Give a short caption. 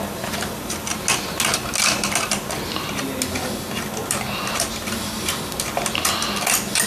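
Scattered light metallic clicks and taps from a screwdriver loosening the screws that hold the stainless steel lever handles of a glass door patch lock, over a faint hiss.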